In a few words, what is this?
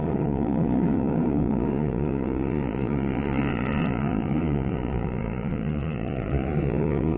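jet aircraft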